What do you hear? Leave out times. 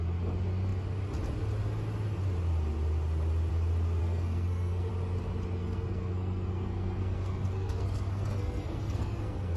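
Dennis Trident double-decker bus's diesel engine heard from the upper deck.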